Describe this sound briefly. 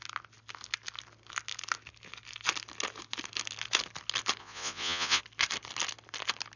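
Slime being squeezed by hand out of a plastic piping bag.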